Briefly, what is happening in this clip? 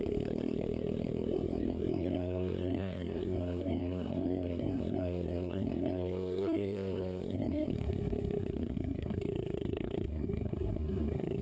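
Off-road vehicle engine under way.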